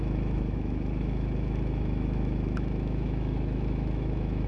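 Generac iQ3500 inverter generator's single-cylinder engine running steadily with no load on it, shortly after a pull start.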